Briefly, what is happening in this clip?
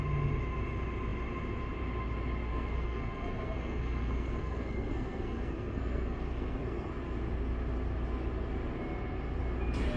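Kobe Municipal Subway 6000 series train pulling into an underground station: steady wheel-and-motor rumble with a thin whine that fades as the train slows, wheels squealing.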